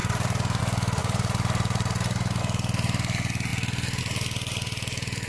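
Honda tiller's small single-cylinder four-stroke petrol engine running at a steady speed, easing off slightly about four seconds in.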